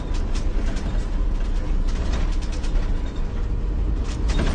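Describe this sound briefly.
Iveco Urbanway 12 city bus under way, heard from on board: a steady low engine and road rumble, with frequent rattles, clicks and creaks from the body and fittings.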